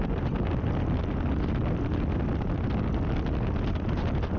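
Steady wind rushing over the microphone on a Harley-Davidson Fat Boy at road speed, with the motorcycle's V-twin engine running underneath.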